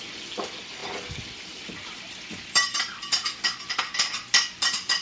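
Butter sizzling quietly in a stainless steel frying pan. About halfway through, chopped shallots go into the pan and a metal utensil starts clinking against it: several sharp, ringing clinks a second.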